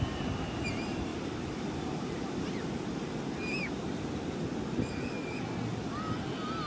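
Steady low rushing noise of wind or surf outdoors, with faint, short bird chirps scattered through, some rising and falling, more of them near the end.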